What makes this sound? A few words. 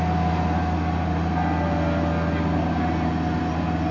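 boat engine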